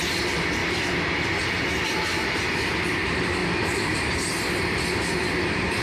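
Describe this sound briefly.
Freight train of open wagons rolling past on the track: a steady, unbroken noise of steel wheels running on rail.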